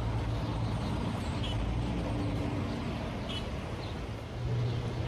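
An engine or motor running steadily with a low hum, swelling slightly near the end, with a few faint bird chirps.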